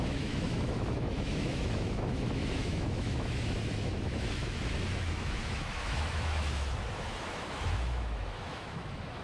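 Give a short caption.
Mercury 115 Pro XS outboard running at planing speed with a steady drone, under heavy wind buffeting on the microphone and the rush of water.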